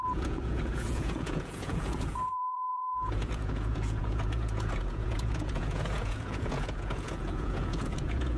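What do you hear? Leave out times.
Four-wheel-drive vehicle's engine running as it drives slowly over a rutted mud track, with scattered knocks and rattles from the rough surface.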